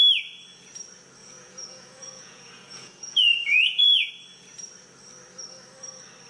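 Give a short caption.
A small songbird.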